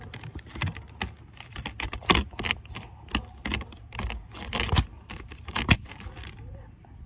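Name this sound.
slime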